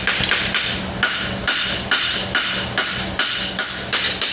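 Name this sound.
hammer on anvil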